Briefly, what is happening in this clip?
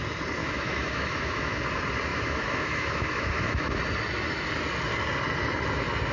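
Pressurized gasoline burner of a 1951 Coleman M1950 stove running with a steady hiss under a pot of water.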